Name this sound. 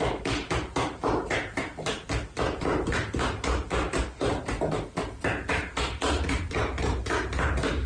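hand tapping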